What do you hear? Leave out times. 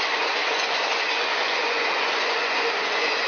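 Battery-powered toy train running fast on plastic track, a steady dense rattle of its wheels and motor.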